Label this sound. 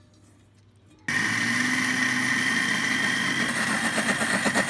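mixer grinder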